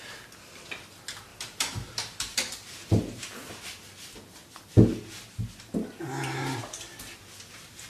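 Small dog being bathed in a tub: water sloshing and short knocks and splashes as it is handled and scrubbed, with two louder thumps about three and five seconds in and a short low vocal sound from the dog about six seconds in.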